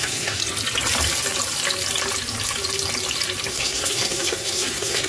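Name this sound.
frying onions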